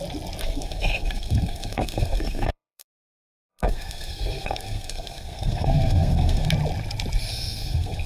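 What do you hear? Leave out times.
Muffled underwater sound with gurgling bubble bursts from scuba divers breathing, and scattered clicks.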